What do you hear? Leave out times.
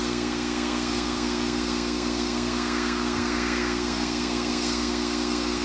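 SparkFun hot air rework station blowing hot air from its nozzle, turned up to full, to melt the solder on a connector's pins: a steady hiss of rushing air over a steady low hum.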